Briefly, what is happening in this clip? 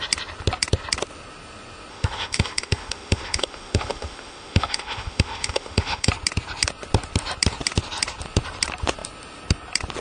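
A pen stylus tapping and clicking on a tablet screen as it writes: dozens of sharp, irregular clicks.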